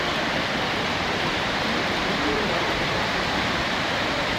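Kurobe Dam's water discharge: jets of water falling from the dam and crashing into the pool at its foot, making a steady, even rushing noise.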